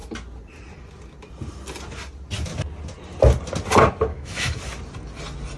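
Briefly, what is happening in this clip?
Pieces of pallet wood being handled on a wooden workbench: wood scraping and rubbing on wood.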